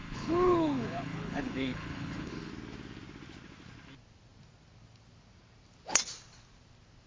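A golf club striking a ball off the tee about six seconds in: one sharp crack. Before it, a drawn-out rising-and-falling voice call over outdoor background that drops away suddenly near the middle.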